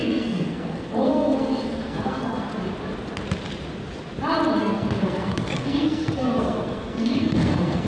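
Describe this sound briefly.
Aikido practitioners' bodies thudding onto tatami mats as they take falls from throws, scattered irregular impacts. A voice speaks over them, echoing in the large hall.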